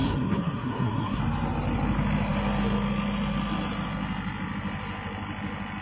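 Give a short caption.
A 60 kVA generator's engine running with a steady low hum, growing gradually fainter.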